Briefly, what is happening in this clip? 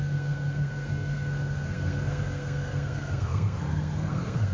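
Motorboat engine running steadily at speed, with a constant drone.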